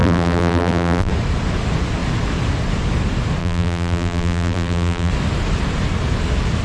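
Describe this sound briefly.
Steady rushing of flowing water from a forest stream's small cascade.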